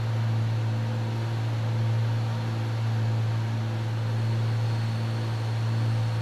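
Cessna 310's twin piston engines droning in the cockpit on final approach: a strong, steady low hum over a constant hiss, swelling gently and fading every second or two.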